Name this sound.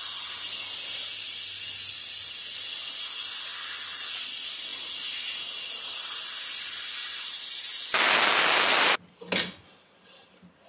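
air blow gun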